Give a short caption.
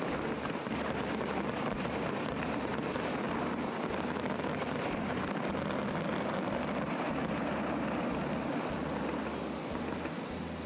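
Fireworks finale barrage heard from a distance.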